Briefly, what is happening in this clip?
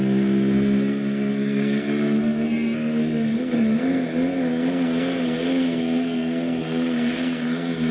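Diesel 4x4 pull truck's engine running at full throttle as it drags the weight sled, pitch held high and creeping slowly upward.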